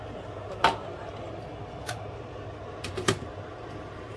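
Stainless steel pot lid knocking against the pot as it is handled and set on, two sharp clinks about two and a half seconds apart, over a steady low hum.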